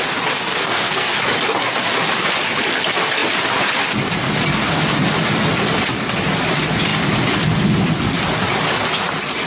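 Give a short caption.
Heavy rain mixed with hail pelting the pavement, lawn and steps: a loud, steady hiss speckled with many small sharp ticks of hailstones.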